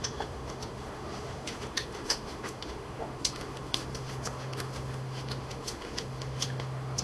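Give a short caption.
Close-miked chewing of a leaf-wrapped bánh xèo.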